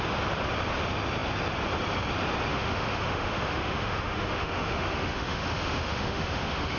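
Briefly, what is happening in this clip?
Single-engine light aircraft's piston engine and propeller running steadily, with loud wind rush over an outside-mounted microphone, as the plane comes in to land and rolls along the runway.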